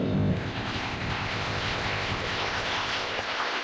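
A band's final chord ringing out, its bass note held until about three and a half seconds in, while applause rises soon after the start and carries on steadily.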